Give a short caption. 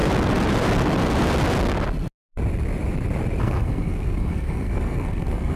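Loud wind buffeting on the microphone of a moving motorcycle, over the rumble of the engine and road.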